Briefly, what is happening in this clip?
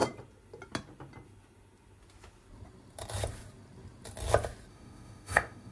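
Kitchen knife chopping on a wooden cutting board.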